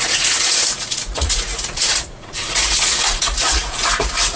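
Plastic snack wrapper crinkling and a cardboard Pepero box being handled close to the microphone: a run of rustling for the first two seconds, then many quick crackles and taps, with a few dull low bumps.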